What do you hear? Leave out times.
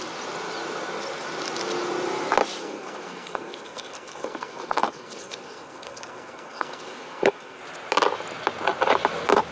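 Sharp metallic clicks and knocks as small derailleur parts and a steel pick tool strike each other and the metal work tray.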